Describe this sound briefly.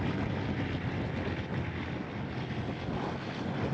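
Ducati Streetfighter 848's V-twin engine running while riding in traffic, under a steady rush of wind on the microphone.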